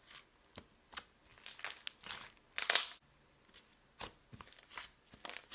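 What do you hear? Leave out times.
Slime being pressed and kneaded by hand with a crumbly white chunk mixed in, giving irregular crunchy crackles and tearing sounds in clusters.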